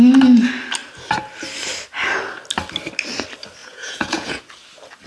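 Eating at a table: noodles slurped and chewed, with chopsticks clicking against metal plates. A short hummed voice sound near the start is the loudest thing.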